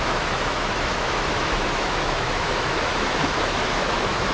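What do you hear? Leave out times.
Steady rushing of running water.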